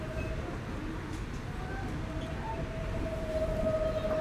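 Centovalli Railway electric train running, heard inside the passenger carriage as a steady low rumble of wheels on track. A steady whining tone comes in about halfway through and holds.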